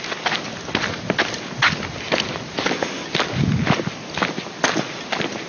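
Footsteps on a stony mountain path: faint, irregular steps about two a second, with one sharper click about one and a half seconds in.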